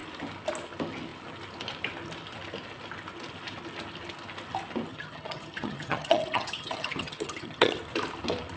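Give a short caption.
Milk pouring in a steady stream into a wide pan of cooked grated carrots and rice, with a spatula stirring and knocking against the pan.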